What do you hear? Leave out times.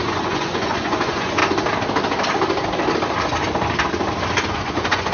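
Mine-train roller coaster running along its steel track: a steady, loud rumble and rattle of the cars and wheels, dense with sharp clacks.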